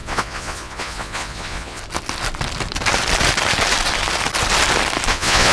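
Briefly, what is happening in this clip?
Scissors cutting into a parcel.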